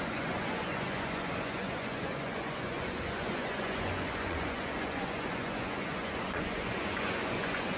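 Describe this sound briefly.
Steady rushing noise of wind blowing across the microphone on an open, high viewing deck.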